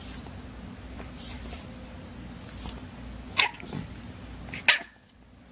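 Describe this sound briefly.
Dog barking.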